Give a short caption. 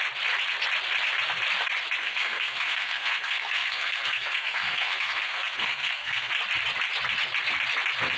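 Audience applauding: steady, dense clapping from a crowd.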